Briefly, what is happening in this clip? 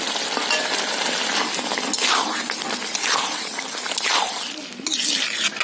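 Spinach (palak) curry sizzling in a hot iron kadai.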